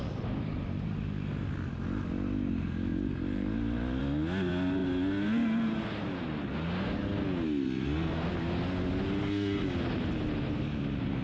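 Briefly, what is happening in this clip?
Motocross bikes running on the track, their engines revving up and down over and over. Several engines are heard at once, their pitches rising and falling across each other.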